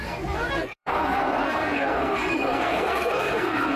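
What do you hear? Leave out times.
Many children's voices talking and calling out at once, overlapping, with an adult voice among them.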